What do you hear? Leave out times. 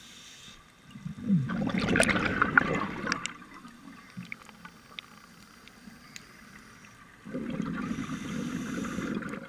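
Scuba regulator exhaust heard underwater.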